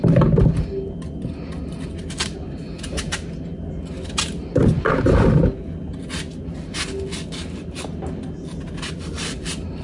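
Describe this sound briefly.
Kitchen knife cutting peeled eddo root held in the hand: irregular crisp clicks and cuts, with several louder knocks scattered through.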